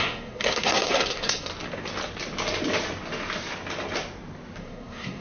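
Clear plastic wrapping crinkling and rustling in irregular bursts as it is handled, fading off in the last second or so.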